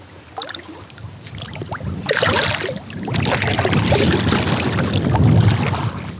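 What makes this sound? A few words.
water splash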